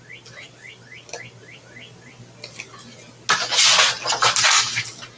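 Paper pages of a large hardcover picture book rustling as a page is turned, starting about three seconds in. Before that, a faint run of short rising chirps, about five a second.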